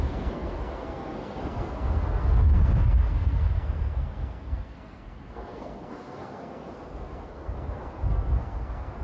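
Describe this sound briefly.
Sea waves breaking and washing up the shore.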